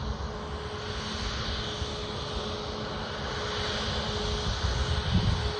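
Jet engines of a Boeing 737 MAX 8, CFM LEAP-1B turbofans, running with a steady whine over a broad rush, slowly getting louder as the jet moves along the runway. A low buffet of wind on the microphone about five and a half seconds in.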